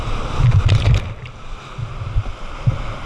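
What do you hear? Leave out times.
Whitewater river rapids rushing around a kayak, heard through a camera riding on the boat, with frequent low thumps of water buffeting the housing.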